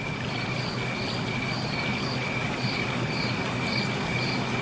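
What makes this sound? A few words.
insects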